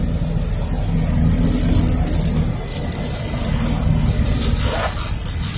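Honda N-BOX kei car's small three-cylinder engine running at low speed, heard from inside the cabin as a steady low hum. Short bursts of high hissing come and go a few times.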